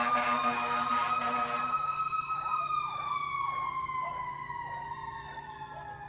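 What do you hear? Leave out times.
Fire engine responding.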